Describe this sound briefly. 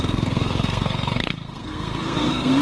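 Two-stroke engine of a 2003 Gas Gas EC 250 enduro motorcycle, heard from the bike, revving up and down as it is ridden hard on a dirt trail.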